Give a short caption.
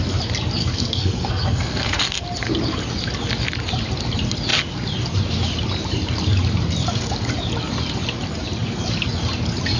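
Water trickling steadily in a small irrigation ditch.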